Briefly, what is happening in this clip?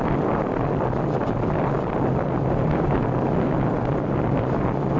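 Motorcycle engine running steadily at cruising speed, its low hum mixed with heavy wind noise buffeting the microphone.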